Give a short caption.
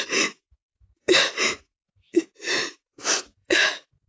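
A person's short breathy gasps and sighs.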